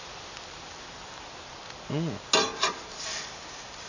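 Frying fish fillets sizzling faintly in a skillet on a camp stove. About two seconds in comes a short hum from a voice, then two sharp clacks of a metal spatula and a brief scraping hiss as it goes back into the pan.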